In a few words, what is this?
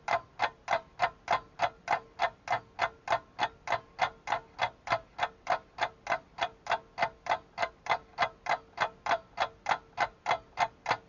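clock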